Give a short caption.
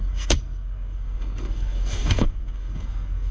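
Steady low rumble in the cabin of a 2003 Cadillac DeVille.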